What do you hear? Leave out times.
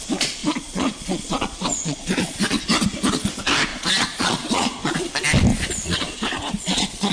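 Young chimpanzees laughing as they are tickled.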